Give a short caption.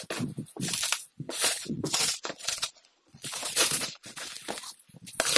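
Bubble wrap and tape being pulled and peeled by hand off a flat cardboard package: irregular crinkling, crackling and tearing of plastic in short bursts, with the cardboard rubbing and sliding.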